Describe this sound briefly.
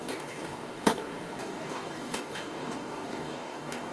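Light plastic clicks and taps as a toy fridge is handled and freed from its packaging wire twist ties.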